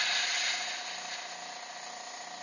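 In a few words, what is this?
airbrush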